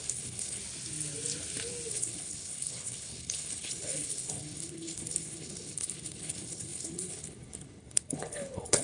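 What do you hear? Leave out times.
Oil and vegetables sizzling in a kadai while a metal spatula scrapes and taps against the pan, scooping out the fried vegetables.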